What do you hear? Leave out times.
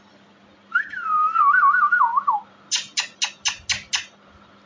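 Indian ringneck parakeet whistling.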